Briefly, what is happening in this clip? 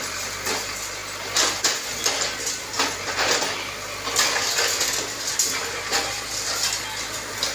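Cat backhoe loader's diesel engine running steadily while its bucket knocks apart a brick wall, with bricks and rubble repeatedly crashing and clattering down onto the debris pile.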